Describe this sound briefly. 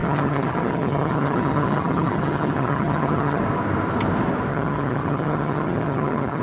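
Steady road and engine noise inside a moving car's cabin, with a faint steady tone running through it.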